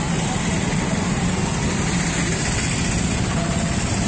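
Many motorcycles and scooters running at low speed in a procession, their engines blending into one steady drone.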